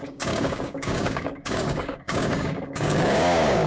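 Two-stroke string trimmer engine being pull-started: several quick pulls of the recoil starter cord, then about three seconds in the engine fires and runs with its speed rising and falling. It is running only on starter fluid sprayed into the carburetor, the sign that the carburetor is not delivering fuel.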